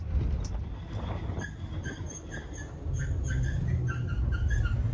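Inside a moving bus: a steady low engine rumble with rattling, and from about one and a half seconds in, a run of short high-pitched chirps repeating at the same few pitches.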